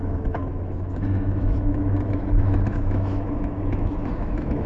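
Motorcycle engine running steadily at cruising speed, with wind and road noise rushing over the microphone.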